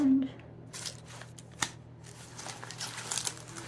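Nylon fly-fishing vest being handled: its fabric rustles and crinkles, with scattered small clicks and taps as pockets and clips are worked. A woman's short hummed note ends about half a second in.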